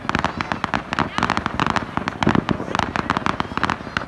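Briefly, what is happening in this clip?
Fireworks crackling.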